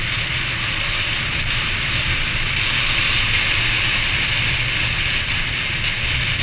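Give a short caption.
Wind buffeting the microphone of a helmet-mounted camera on a moving mountain bike.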